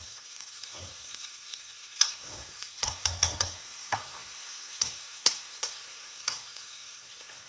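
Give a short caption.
Chicken pieces sizzling as they sauté in hot oil in a metal kadhai over high heat, while a metal spoon stirs and scrapes against the pan in frequent short knocks.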